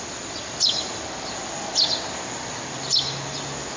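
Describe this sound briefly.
Eurasian tree sparrow calling persistently.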